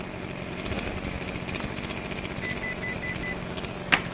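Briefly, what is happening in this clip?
Chainsaw running steadily. Sharp knocks sound over it.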